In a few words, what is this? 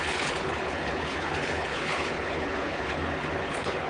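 food containers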